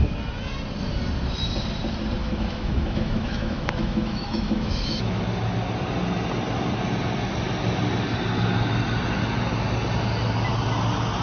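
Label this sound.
ambient hum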